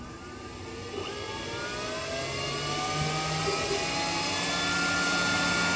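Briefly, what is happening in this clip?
Glowforge laser cutter starting a job.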